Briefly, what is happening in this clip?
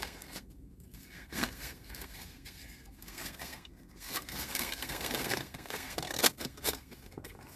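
Irregular rustling, crinkling and scraping as a takeout food box and its wrapping are handled.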